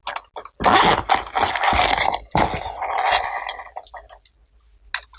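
Silicone pop-it pouch being handled and squeezed: crackly, crunchy rustling from about half a second in, with one sharp click near the middle, the loudest sound, then a few small ticks.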